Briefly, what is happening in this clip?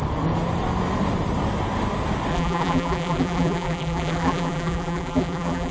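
A car being driven hard through an autocross cone course, heard from inside the car: the engine rises and falls with the throttle over steady road and wind noise. The tyres squeal briefly in several corners.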